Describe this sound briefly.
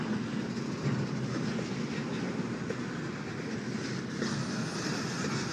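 Freight train's double-stack intermodal well cars rolling past, steel wheels running on the rail with a steady rumble and rattle.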